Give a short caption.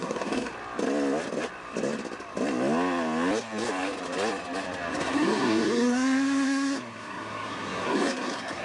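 Yamaha YZ250X single-cylinder two-stroke dirt bike engine revving up and down as the rider works the throttle along a trail.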